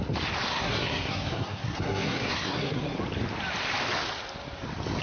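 Small waves washing up onto a gravel shore, each wash swelling and fading about every second and a half to two seconds, with wind buffeting the microphone.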